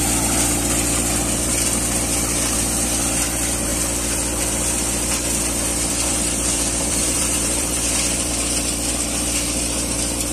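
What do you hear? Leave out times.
Yoddha multicrop thresher running steadily, driven through the PTO by a Swaraj 724 XM Orchard tractor whose engine holds a constant speed under load.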